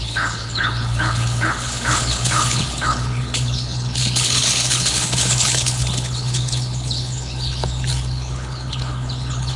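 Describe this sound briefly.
Forest birds calling and singing: many short high chirps throughout, and several runs of quick repeated calls at a lower pitch.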